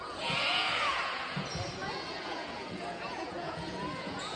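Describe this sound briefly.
Indoor volleyball play in a gym: a short high whistle.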